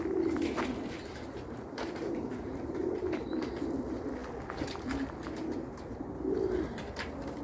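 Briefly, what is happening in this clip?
Domestic pigeons cooing steadily, a continuous low warbling.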